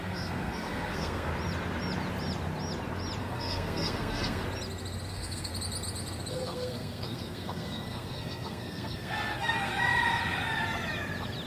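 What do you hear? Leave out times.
Chickens.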